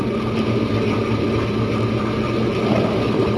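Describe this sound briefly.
Dishwasher running a wash cycle, heard from inside the tub: the circulation pump's steady hum under the hiss and splash of water from the spinning lower spray arm.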